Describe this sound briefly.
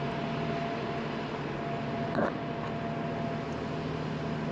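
Steady city-street traffic noise mixed with a low machine hum over an open construction excavation.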